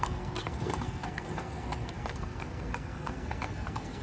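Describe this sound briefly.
Hooves of a horse pulling a calèche (horse-drawn carriage) clip-clopping on a paved street in a steady, even rhythm, over a low rumble from the road.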